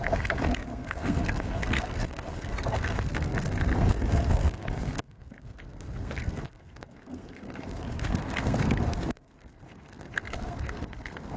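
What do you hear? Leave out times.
Sliding down a snowy ski run at speed: snow hissing and scraping underneath, with wind rumbling on the microphone.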